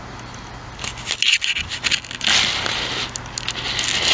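Handling noise: a few sharp clicks and taps a second or two in, then a rustling scrape for about two seconds, ending in a click.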